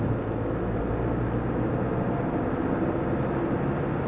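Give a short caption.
Steady engine and road noise of a moving car, heard from inside the cabin, with a hum that drifts slightly in pitch.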